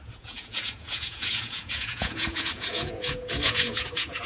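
Fingers scratching and rubbing on a surface in quick, irregular strokes close to the microphone. The scratching starts faint and grows louder after about a second. It is the kind of scratching used to tempt a cat into pouncing.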